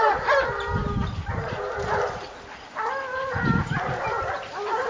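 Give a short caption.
A pack of scent hounds baying in chorus, many voices overlapping without a break, as they run the trail of a wild boar.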